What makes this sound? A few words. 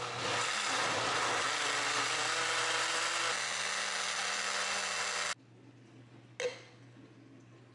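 blender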